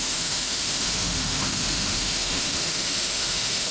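Steady sizzling hiss of green beans frying in a hot wok, with no stirring strokes.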